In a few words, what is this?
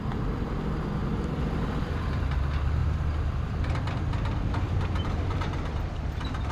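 truck engine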